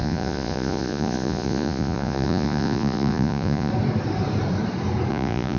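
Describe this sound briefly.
Steady running noise of factory machinery.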